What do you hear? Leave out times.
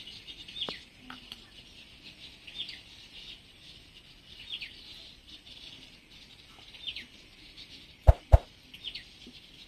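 Occasional sharp clicks and knocks of metal outboard-engine parts being handled as a piston is fitted to its connecting rod, with small birds chirping faintly throughout.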